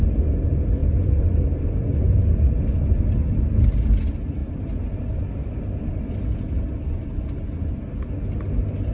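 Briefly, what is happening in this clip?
Steady low rumble of a moving car heard from inside the cabin.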